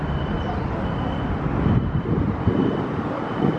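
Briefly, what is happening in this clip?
Road traffic on a multi-lane city road: a steady rush of passing cars.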